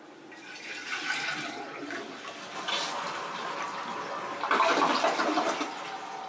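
A TOTO Eco Guinevere one-piece toilet (1.28 gallons per flush) flushing on its first test after installation. The rush of water builds and is loudest about four and a half seconds in, then settles into a steadier run of water.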